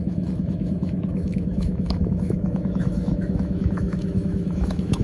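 Several puppies suckling at their mother's teats: a run of small wet clicks and smacks over a steady low hum.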